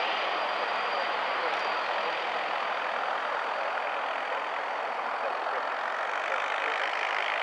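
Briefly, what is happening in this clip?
Small twin-engine business jet's turbofans at take-off power: a high, steady whine over a loud, even roar as the jet accelerates down the runway, lifts off and climbs away.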